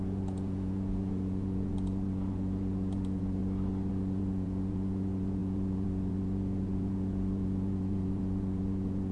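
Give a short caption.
Steady low electrical hum.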